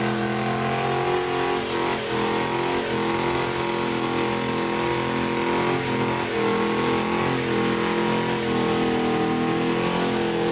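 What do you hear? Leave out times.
Early-1970s Pontiac muscle car doing a burnout: the engine is held at high revs with the rear tyres spinning.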